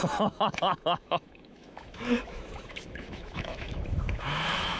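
A man laughing in a quick run of five or six short "ha"s, then, near the end, a breathy exhale.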